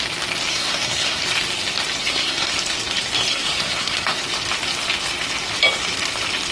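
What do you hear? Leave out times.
Trout fillet frying in a cast iron skillet: a steady sizzle.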